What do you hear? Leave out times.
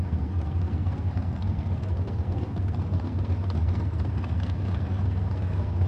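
Steady low rumble of distant motors running, under faint outdoor background noise.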